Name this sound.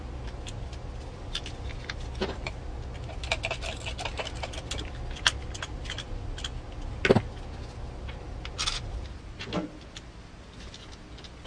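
parts assembly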